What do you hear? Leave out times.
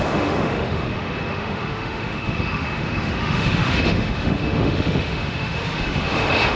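Jet engines of an Airbus A320 airliner running as it taxis and rolls onto the runway, a steady loud rush.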